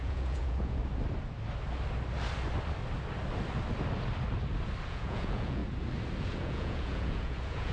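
Wind buffeting the microphone and water rushing along the hull and wake of a motor yacht underway, over the steady low drone of its Cummins diesel engine.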